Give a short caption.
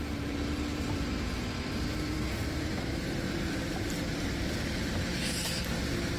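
Heavy crane engine running under load while hoisting a boat, with a steady low rumble.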